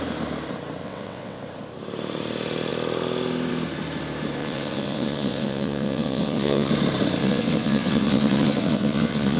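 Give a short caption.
Freshly rebuilt Matchless G12 650 cc parallel-twin motorcycle being ridden, its engine note rising in pitch and dropping away again several times as it accelerates through the gears.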